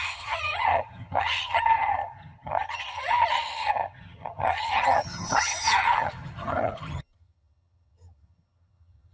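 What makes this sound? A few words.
monkey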